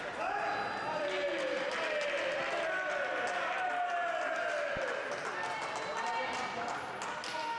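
Drawn-out shouting and cheering voices after a touch is scored in a foil bout, with light clicks scattered through.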